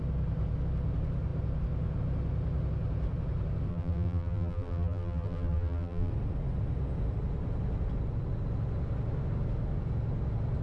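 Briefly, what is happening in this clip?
Kenworth heavy truck's diesel engine running steadily at road speed, heard from inside the cab with road noise, pulling a loaded lowboy trailer.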